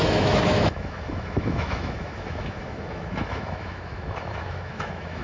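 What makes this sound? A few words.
snow plow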